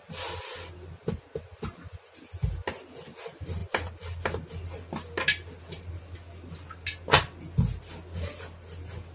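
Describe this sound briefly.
Wooden rolling pin rolling out dough on a wooden chopping board.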